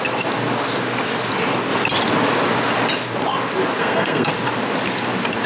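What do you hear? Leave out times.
Forks and cutlery clinking lightly against plates as the dish is tasted.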